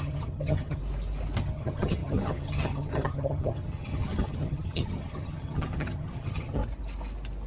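Scattered light clicks and knocks of a plastic gas can and its pour spout being handled, over a steady low rumble.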